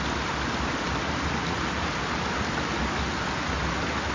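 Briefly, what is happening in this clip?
Small mountain stream rushing over rocks and a low cascade, a steady water hiss.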